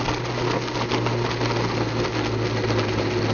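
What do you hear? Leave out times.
Blendtec blender running steadily, grinding whole almonds into almond meal.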